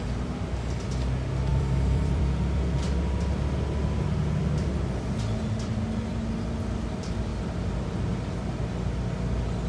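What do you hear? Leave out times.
Scania DC9 nine-litre six-cylinder diesel of a Scania K94UB bus heard from inside the cabin as the bus pulls away and gathers speed.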